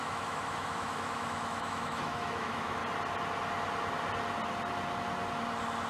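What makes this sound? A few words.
train equipment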